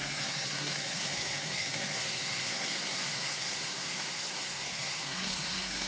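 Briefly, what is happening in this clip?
Heavy-equipment diesel engine running steadily.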